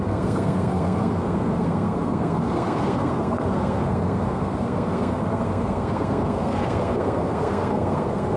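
Steady low drone of a small container ship's engine carried across open water, under an even rush of wind and water noise.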